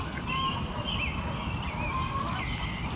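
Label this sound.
bird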